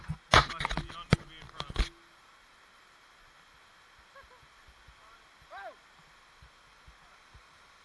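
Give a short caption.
Short calls from voices at a distance over the faint steady rush of a rocky creek.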